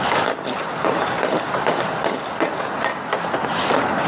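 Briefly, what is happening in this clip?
Composite hockey stick (Bauer X:60) blade clacking against pucks and the hard shooting surface: quick taps while handling the puck and sharp slaps as shots are fired, many of them at irregular intervals.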